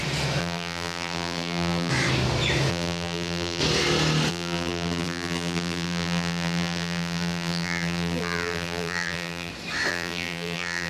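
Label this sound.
crow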